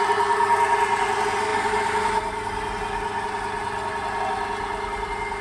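A 3 HP single-phase capacitor electric motor running free with nothing driven from its pulley, on its test run after fitting and wiring: a steady hum with a constant whine. It is running properly.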